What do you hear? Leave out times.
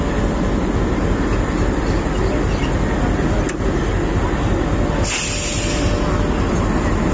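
Steady running noise of a standing train beside the coupling.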